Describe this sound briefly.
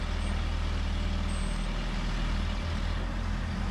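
Diesel engine of an ACE hydra mobile crane running steadily at close range while towing a stuck truck.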